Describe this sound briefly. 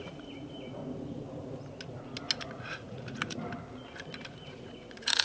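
Steel chain clinking and rattling as it is wrapped around a tree trunk and hooked to a pulley block and wire rope.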